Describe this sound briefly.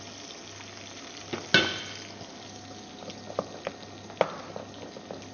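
Onion frying in oil in a pan, a steady sizzle, stirred with a utensil that knocks on the pan.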